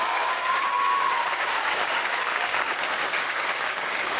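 Audience applause, loud and steady, with a single held high note over it in the first second and a half.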